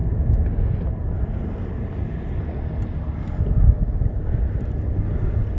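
Wind buffeting the microphone: an uneven, low rumble that rises and falls.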